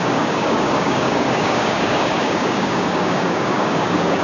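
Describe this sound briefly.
Steady, even rushing noise with no distinct events, heard at a railway station platform.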